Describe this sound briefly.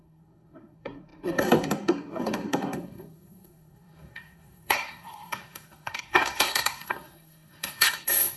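Metal clinks, scrapes and clanks as a roast chicken on a rotisserie spit is lifted out of an air fryer oven with the rotisserie lifting tool and set down on a china plate.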